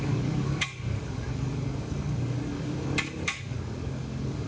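Sharp metal clinks of cooking utensils at a wok stall: one about a second in, then two close together near three and a half seconds in, over a steady low hum.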